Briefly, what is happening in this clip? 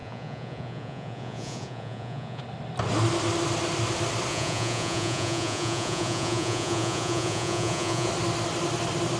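Bona PowerDrive hybrid floor buffer sanding a hickory panel with 40-grit paper.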